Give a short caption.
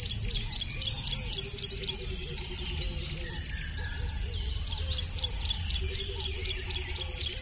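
Loud, steady chorus of crickets, one continuous high-pitched trill, with birds chirping in quick repeated notes over it.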